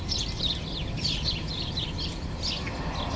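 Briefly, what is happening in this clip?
A flock of sparrows chirping continuously, many short overlapping chirps from several birds at once, with no pauses.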